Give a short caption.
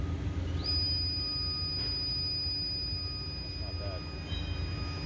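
Steady low electrical hum from the induction furnace setup.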